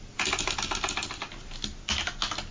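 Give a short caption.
Typing on a computer keyboard in several quick runs of keystrokes, with short pauses between the runs.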